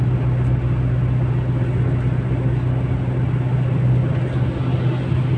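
Steady drone inside the cabin of a moving vehicle: a constant low engine hum under an even rush of road noise.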